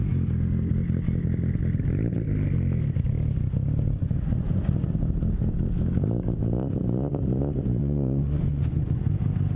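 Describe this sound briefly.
Mitsubishi Lancer Evolution's turbocharged 4G63 inline-four running through its exhaust, with a few short revs that rise and fall back to idle.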